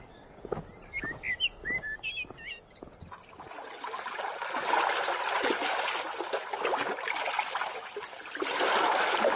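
Birds chirping and trilling over a faint trickle of water. About three seconds in, this gives way to the wash of small waves lapping against shore rocks, rising and falling and swelling twice.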